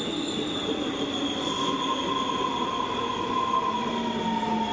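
Electric subway train running into a station and slowing: a steady rumble of wheels on rail with a high motor whine that slowly drops in pitch.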